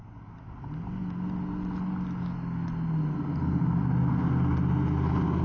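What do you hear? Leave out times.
2000 Ford Mustang GT's 4.6-litre V8 through an SLP Loudmouth exhaust, doing a fly-by.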